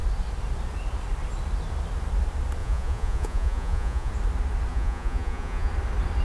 Friedhof Baumschulenweg, Berlin, Deutschland - cemetery ambience, trains
at the edge of cemetery Friedhof Baumschulenweg, Berlin, rather cold spring morning, trains passing by, city sounds in a distance, park ambience
(Sony PCM D50 DPA4060)
Berlin, Germany, 28 April 2019